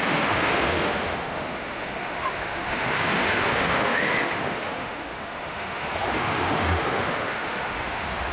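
Small waves of the Sea of Azov breaking and washing up a sandy beach, swelling and fading about every three seconds, with wind buffeting the microphone.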